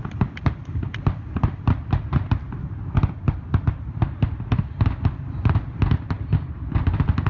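Aerial fireworks shells bursting in a rapid barrage, several bangs a second over a deep rumble: the finale of a fireworks show.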